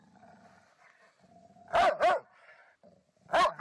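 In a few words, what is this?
dog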